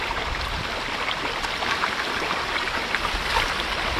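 Steady rush of running water, with scattered small splashes and ticks.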